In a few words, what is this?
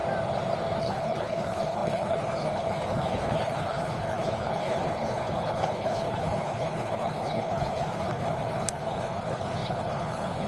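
machinery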